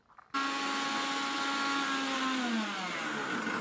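Electric mixer grinder with a steel jar running, grinding chopped bananas into rice batter. It starts abruptly about half a second in with a steady whine, and its pitch drops in the last second or so.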